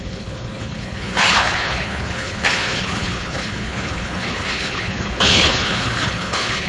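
Sharp knocks and bangs from hockey play on the rink: four impacts, the loudest about a second in and again about five seconds in, each ringing on briefly, over a steady low rumble.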